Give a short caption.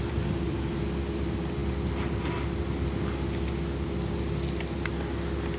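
Homemade RC cargo ship's two 12 V brushed motors and water pumps running with a steady hum, with a patter of cooling water spitting out from the outlets on both sides of the hull.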